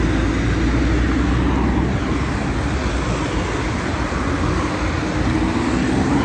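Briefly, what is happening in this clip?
Steady din of an IMO Softline tunnel car wash at work: rotating brushes scrubbing and water spraying, over a motor hum.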